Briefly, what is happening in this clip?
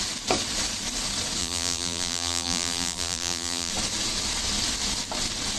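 Sliced onions sizzling in hot oil in a wok while being sautéed, stirred with a wooden spatula that knocks against the pan a few times.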